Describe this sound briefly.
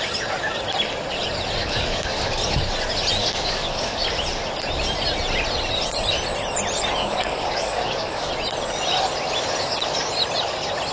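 A dense, steady chorus of wild birds calling in the bush, many short chirps and calls overlapping throughout.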